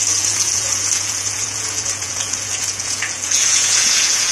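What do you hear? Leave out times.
Masala-coated fish steaks sizzling as they shallow-fry in hot oil in a nonstick pan.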